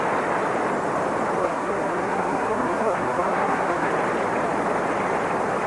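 Arena audience applauding and cheering steadily for a figure skater at the end of her program, heard as a dense, even wash of clapping on an old broadcast recording.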